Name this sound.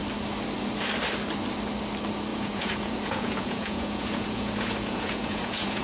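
puppies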